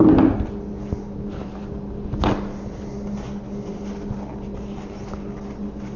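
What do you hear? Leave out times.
A steady low mechanical hum fills the room, with faint paper-towel rustling as the plastic oil-fill cap and dipstick is wiped clean.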